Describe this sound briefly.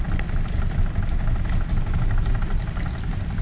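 Fishing boat's motor running steadily, a constant low drone with an even engine hum.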